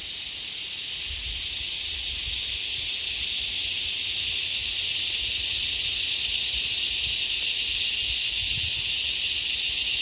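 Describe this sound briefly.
Steady, dense high-pitched buzzing of an insect chorus, with a regular pulsing higher still.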